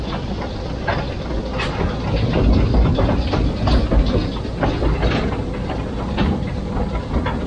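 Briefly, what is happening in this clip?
Tjepper No. 5, a 1914 Arnold Jung steam locomotive, running along the line, heard from its footplate: a steady rumble with rattling and clattering knocks from the wheels and cab.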